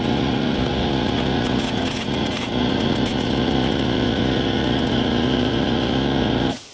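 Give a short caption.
Pneumatic air hammer running steadily while breaking apart a mortar-filled concrete block wall.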